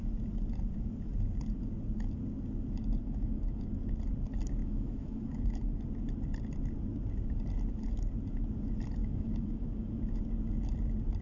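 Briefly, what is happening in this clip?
Car interior noise while driving at steady speed: a steady low rumble of engine and tyres on the road, with scattered light ticks and rattles.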